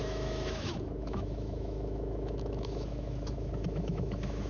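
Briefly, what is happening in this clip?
Ford Focus 1.5 EcoBlue four-cylinder diesel engine idling steadily just after a start, heard from inside the cabin.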